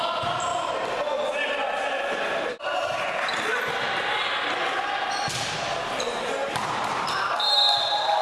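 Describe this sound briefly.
Volleyball rally on a hardwood gym court: ball hits and squeaking, thudding shoes, under steady shouting and chatter from players and spectators that echoes in the hall.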